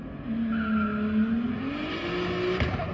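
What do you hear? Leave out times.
Turbocharged R32 VR6 engine of a 2001 Audi S3, running low boost, accelerating hard in two runs, its revs climbing and dropping through gear changes. The first run fades away.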